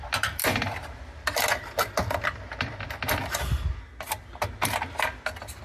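Irregular sharp clicks and small knocks of plug-in connectors and a circuit board being worked loose inside the open chassis of a Tandberg 3002A preamp, the strongest click about half a second in.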